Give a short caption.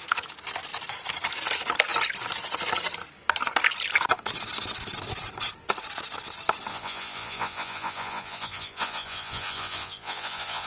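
A scouring pad scrubbed back and forth over an M16-style rifle submerged in a basin of water, with the water sloshing. The scrubbing runs on in quick strokes with a few short pauses.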